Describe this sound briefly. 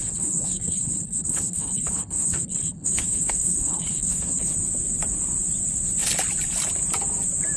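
Steady, high-pitched drone of insects, with a few faint clicks scattered through.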